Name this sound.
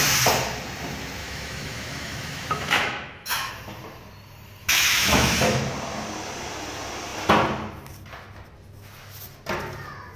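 pneumatic cylinder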